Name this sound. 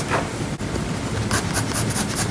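pencil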